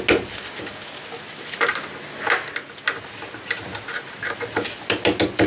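Irregular metallic clicks and knocks as brake parts are handled and fitted on a Mercedes-Benz 180 Ponton's drum brake backing plate, with a quicker run of clicks in the second half.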